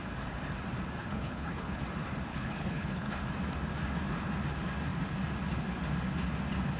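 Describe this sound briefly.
Freight train of open gondola wagons rolling past on the track.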